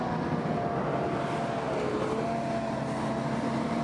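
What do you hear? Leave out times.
Sheffield Supertram Siemens-Duewag electric tram passing close by on the track: a whine of several tones over the rumble of wheels on rail.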